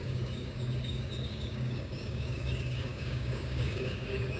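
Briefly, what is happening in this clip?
Freight train of tank cars and covered hoppers rolling past close by.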